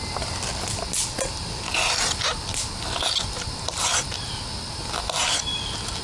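Small knife cutting vegetables held in the hand over a skillet: scattered sharp clicks and a few short rustling scrapes as the pieces are cut and handled.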